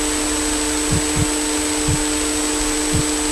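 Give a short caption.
Steady electrical hum: a constant tone that does not change, with no other sound on the track.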